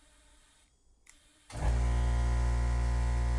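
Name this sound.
air compressor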